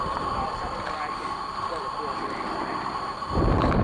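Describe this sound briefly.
DJI F450 quadcopter's four brushless motors and propellers running steadily in flight, heard up close from the camera it carries, with one held tone.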